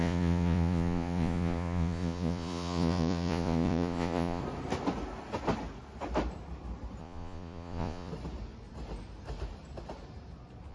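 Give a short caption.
Hiroshima Electric Railway streetcar passing close by on ballasted track.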